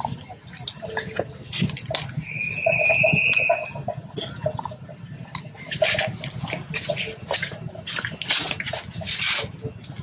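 Macaques scuffling and handling a baby: irregular rustles, clicks and mouth sounds, with one high, steady call lasting about a second about two and a half seconds in.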